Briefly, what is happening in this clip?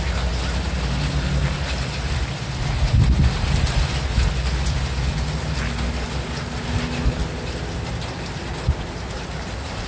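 Steady rain falling, a soft even hiss, over a low rumble.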